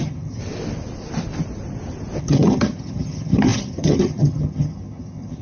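A cat pouncing and scrambling around a cardboard box on carpet: a cluster of dull knocks and scuffs about two seconds in, then a second, longer run of them around three and a half seconds in.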